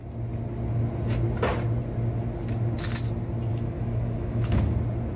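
A steady low machine hum, with a handful of sharp metallic clinks and knocks from hand tools on the blower's pulley and shaft. The loudest knock comes about one and a half seconds in, and one clink rings briefly.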